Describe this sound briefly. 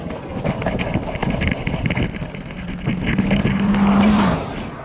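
Mountain bike rolling over dry grass and sandy dirt: knobby tyres crunching and the bike rattling, with wind on the microphone.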